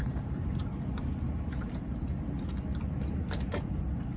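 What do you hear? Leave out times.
Steady low mechanical hum of generators running, with many small scattered clicks and ticks over it.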